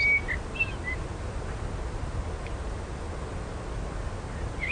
Im Dornbuschwald, Insel Hiddensee, Deutschland - Nightingale and blackbirds
Nightingale and blackbirds at Dornbusch Hiddensee
recorded with Olympus L11